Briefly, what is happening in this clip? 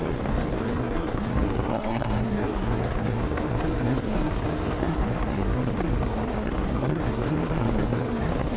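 Steady, loud rush of airflow buffeting the small onboard FPV camera microphone of an RC plane in flight, with a few short crackles of radio static.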